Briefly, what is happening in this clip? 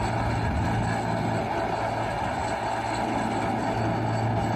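Engine of the piling machinery running.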